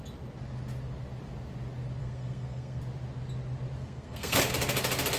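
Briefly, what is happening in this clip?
Steady low hum of a running Bard wall-mount HVAC unit with its newly fitted condenser fan motor.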